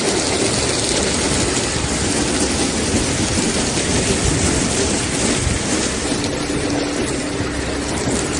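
Torrential wind-driven rain in a severe storm: a loud, steady rushing noise of rain and wind that cuts in suddenly in the first half-second. A faint steady hum is also heard from about two-thirds of the way through.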